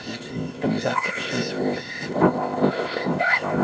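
A flock of gulls calling over and over, many short squawks overlapping, over a steady noisy rush.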